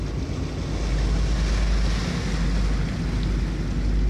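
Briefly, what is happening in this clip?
Wind buffeting the phone's microphone with a heavy low rumble, over the sea washing against rocks.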